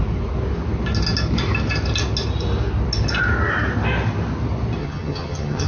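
Sesame oil poured from a plastic sachet into a kadai: a faint trickle with a few soft clicks, mostly about a second in and again near the end.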